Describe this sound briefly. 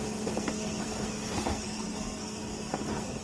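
EENOUR portable air conditioner running, a steady hum from its compressor and fan with a hiss of moving air.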